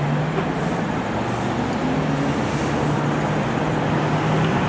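Steady low vehicle rumble with a faint hum, growing a little louder; it cuts off suddenly just after the end.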